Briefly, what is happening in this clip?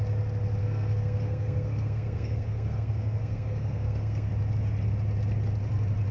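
Truck engine and road noise heard inside the cab while driving: a steady low drone with no change in pitch.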